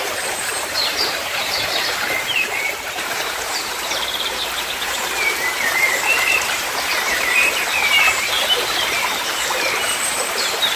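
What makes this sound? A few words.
stream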